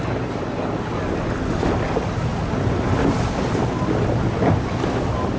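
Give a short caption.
A boat's engine running steadily under way, a low hum under the rush of water and wind buffeting the microphone.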